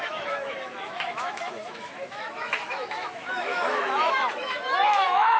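Several voices shouting and calling over one another, the chatter of players and onlookers at an outdoor football match, with a few short knocks mixed in. It grows louder in the second half.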